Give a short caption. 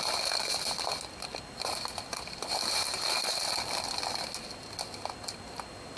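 Small plastic bags of diamond-painting drills crinkling as they are handled and shuffled, with scattered clicks from the drills shifting inside.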